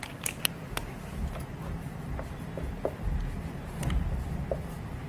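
Marker pen writing on a whiteboard: faint scattered ticks and scrapes over a low steady room hum.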